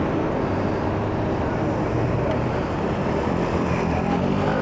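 Street traffic heard from a moving bicycle: a steady rumble of road and wind noise, with a vehicle engine hum that swells about four seconds in.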